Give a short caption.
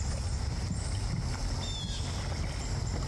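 Kayak paddling on a calm river: paddle blades dipping and splashing beside the hull, with wind rumbling on the microphone.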